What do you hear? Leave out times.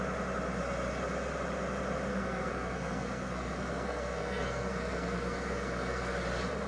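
Hyundai 210 crawler excavator's diesel engine running steadily as the machine works, with a steady low hum.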